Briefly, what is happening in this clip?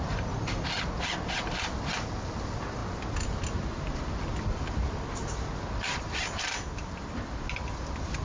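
Hand tools working the bolts of a small-block Chevy's crankshaft pulley.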